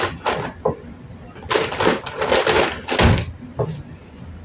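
Plastic zip-top freezer bag crinkling as handfuls of sliced onions are pushed into it, in a few rustling bursts, with a single thump about three seconds in.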